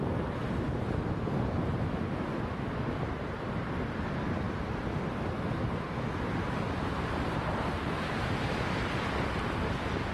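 Steady wind rumble on the microphone, mixed with road traffic; near the end a lorry with a trailer passes and a tyre hiss swells.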